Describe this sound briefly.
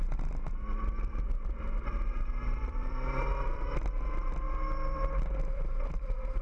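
Kawasaki ZX-14R's 1441 cc inline-four running under way.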